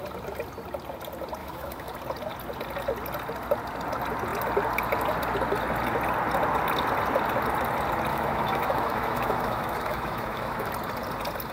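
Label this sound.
water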